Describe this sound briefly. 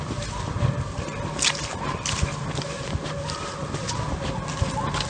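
Footsteps crunching through dry fallen leaves at an uneven walking pace, with a faint steady hum underneath.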